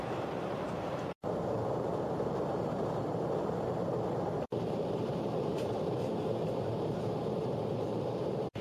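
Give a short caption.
Airliner cabin noise on the approach.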